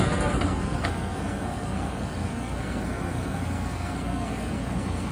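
MBTA Red Line subway train standing at the platform with its doors shut, giving a steady low rumble. A short burst of hiss opens the sound, and a sharp clunk comes about a second in.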